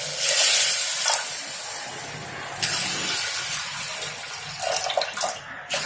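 Water poured from a steel mug into an aluminium pressure cooker, splashing into the pot. The pour is loudest in the first second or so, with steam rising off the hot pot, then carries on more quietly.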